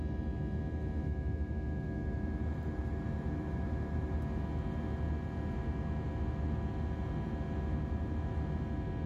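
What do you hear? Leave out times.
Airbus A320 jet engines at climb power, heard inside the cabin near the wing.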